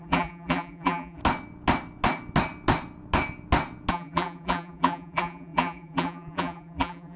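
Blacksmith's hammer striking a red-hot steel flint striker on an anvil in a steady rhythm, about twenty blows at roughly two and a half a second, each with a short metallic ring. The blows stop shortly before the end, followed by two light taps.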